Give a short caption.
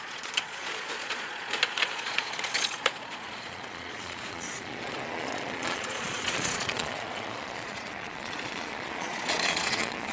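Giant 3D-printed plastic RC vehicle driving about on asphalt: its drive motors and printed gears whirring and clattering, with tyres scuffing and scattered clicks and knocks from the plastic parts.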